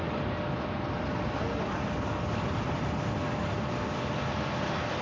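Steel roller coaster train running along its track: a steady, loud rumble and roar of the wheels on the steel rails, with a faint steady hum running through it.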